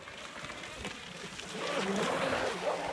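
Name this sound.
RC boat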